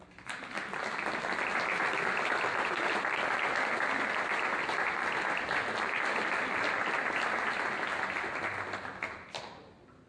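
Audience applauding: dense clapping that starts about half a second in, holds steady, and dies away near the end.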